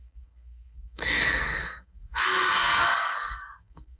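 A woman drawing a breath and then letting out a long, louder sigh.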